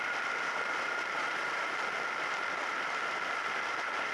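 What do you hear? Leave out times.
Suzuki SV650S V-twin motorcycle cruising at steady speed, heard from a camera mounted on the bike: a steady rush of wind and road noise with a constant high tone running through it.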